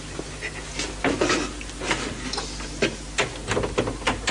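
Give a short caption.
Footsteps on a hard floor.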